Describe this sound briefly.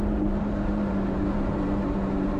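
Jet ski engine running steadily under way, a droning note over a constant rushing noise.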